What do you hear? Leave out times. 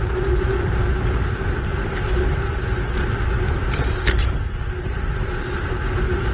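Wind noise on the microphone of a bicycle-mounted camera at about 30 km/h: a steady low rumble with a steady hum above it and a few brief knocks.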